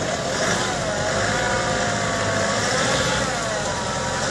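Toyota Hilux pickup engine revving up and down under load as the truck works its way through deep mud ruts, the pitch rising and falling several times.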